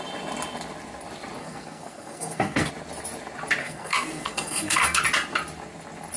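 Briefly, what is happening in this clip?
Steel ladle clinking and scraping against a steel pot as paste is added to a curry and stirred in.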